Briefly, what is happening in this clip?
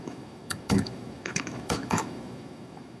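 Computer keyboard typing: a dozen or so scattered keystrokes and clicks as a spreadsheet formula is typed in.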